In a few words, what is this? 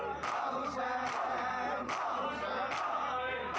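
chest-beating crowd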